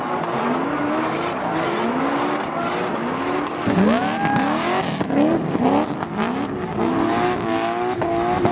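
BMW drift cars' engines revving in quick, repeated rising sweeps, over a steady hiss of tyres spinning and squealing as the cars slide sideways.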